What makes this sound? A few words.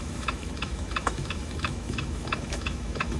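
hazard flasher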